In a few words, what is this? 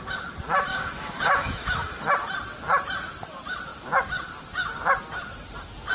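goose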